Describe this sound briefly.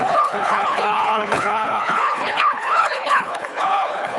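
Live basketball game in a gymnasium: the ball bouncing on the hardwood court amid players' and spectators' voices and many short knocks and squeaks, echoing in the gym.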